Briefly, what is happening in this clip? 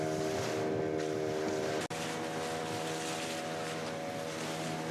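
Wind and water noise.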